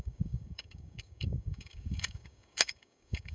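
A few light, sharp clicks and taps over low rumbling handling noise, the sharpest click about two and a half seconds in.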